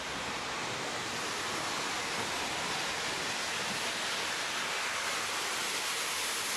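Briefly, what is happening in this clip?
Steam locomotive hissing steadily as steam blows off.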